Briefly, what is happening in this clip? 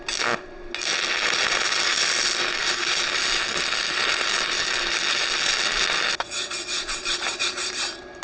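Stick welder arc burning a 6010 electrode at 100 amps, held very tight as this machine needs for 6010: a few sharp clicks.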